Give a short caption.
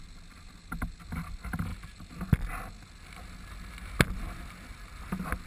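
Wind and surf noise picked up by a GoPro in its housing on a windsurf boom, with scattered knocks from the rig being handled.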